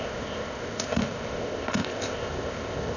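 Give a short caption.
Slow typing on a phone's touchscreen keyboard.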